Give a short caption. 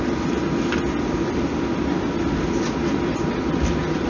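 Steady cabin noise inside a Boeing 737-700 airliner: a constant engine and air-system hum with a rushing hiss.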